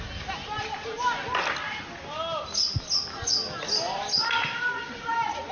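Field hockey on an artificial turf: faint players' calls and voices across the pitch, with a couple of sharp knocks of a stick on the ball as play restarts from a free out. A quick run of four or five high chirps comes in the middle.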